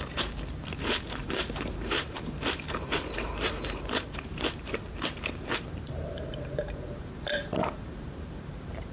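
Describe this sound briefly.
Close-miked crunching and chewing of a breaded fried shrimp with a crisp crumb coating.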